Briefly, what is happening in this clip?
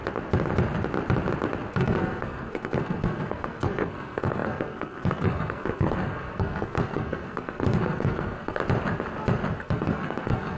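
Fireworks display.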